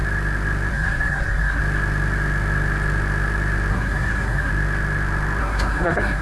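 Steady electrical mains hum in the recording, a low hum with a thin higher whine, running evenly. A brief noise breaks in near the end.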